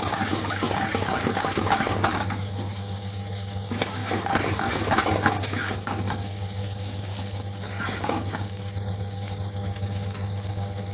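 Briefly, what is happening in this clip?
A long metal spoon stirring and scraping rice and minced meat in a hot frying pan, with a steady sizzle and frequent clinks and knocks of the spoon against the pan, over a steady low hum.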